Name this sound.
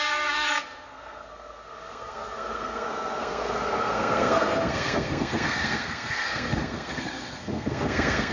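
train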